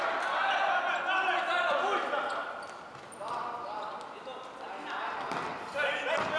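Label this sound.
voices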